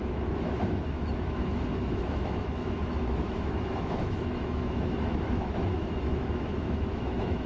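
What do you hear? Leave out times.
Sanyo 5030 series electric train running between stations.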